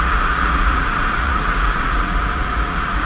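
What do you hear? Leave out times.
Two-stroke 50 cc motorbike engine running steadily under way, its pitch swelling and easing a little as the throttle changes, with wind rumbling on the helmet camera.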